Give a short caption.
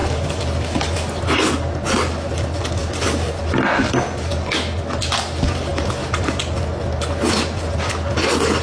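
Close-miked eating sounds: wet chewing and smacking of braised meat and crisp lettuce, with the crinkle of plastic gloves as the meat is pulled apart.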